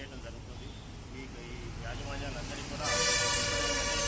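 Vehicle horn giving one long, loud, steady blast starting about three seconds in, over a low rumble of passing road traffic.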